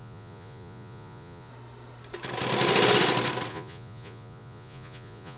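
Consew 225 industrial walking-foot sewing machine running a short burst of stitches about halfway through, speeding up and then slowing to a stop, over the steady hum of its motor. It starts stitching again near the end.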